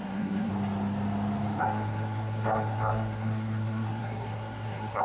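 A dog barking: four short barks, one about two seconds in, two in quick succession a second later, and one near the end, over a steady low hum.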